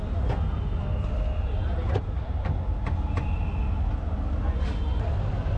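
Busy street ambience: a steady low rumble of traffic under background voices, with a few sharp clicks and knocks.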